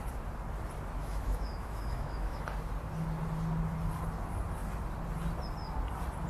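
Outdoor lakeside ambience: a steady low rumble with a few short, high bird chirps, about one and a half seconds in and again about five and a half seconds in. A low steady hum joins about halfway through.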